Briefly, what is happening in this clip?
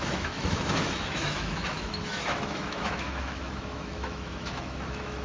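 A crawler crane toppling over the edge of an excavation with its suspended load.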